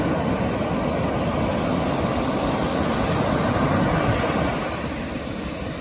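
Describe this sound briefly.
Ocean surf breaking and washing up a sandy beach.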